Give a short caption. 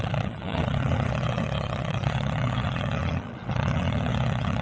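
Tractor engine running steadily.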